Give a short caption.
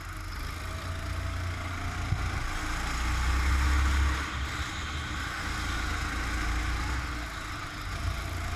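Go-kart engines running on an indoor track, the engine pitch rising and falling as the kart speeds up and slows for the corners, over a heavy low rumble.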